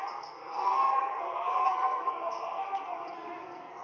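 Gym ambience during a basketball game: a basketball being dribbled on the hardwood floor, with a murmur of voices from a sparse crowd echoing in the hall.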